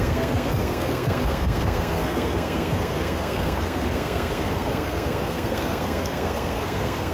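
Shallow river flowing over rocks: a steady, even rush of water.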